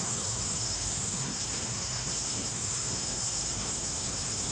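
Steady outdoor background noise: an even, high-pitched hiss over a low rumble, with no single sound standing out.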